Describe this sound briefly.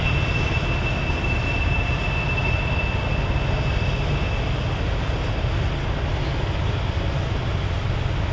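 BNSF coal cars rolling past on steel rails: a steady low rumble of wheels and cars, with faint drawn-out high wheel squeals now and then.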